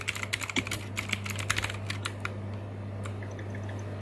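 Typing on a computer keyboard: a quick run of key clicks that stops about two and a half seconds in, over a steady low hum.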